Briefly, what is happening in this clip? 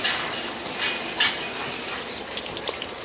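Steady rain falling.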